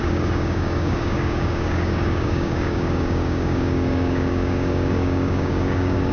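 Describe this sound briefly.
Royal Enfield 650 parallel-twin motorcycle engine pulling hard at motorway speed, its pitch slowly climbing as the revs build, over steady wind rush.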